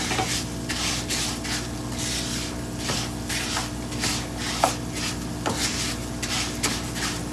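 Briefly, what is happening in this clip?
Uncooked rice being stirred as it browns in oil in a frying pan.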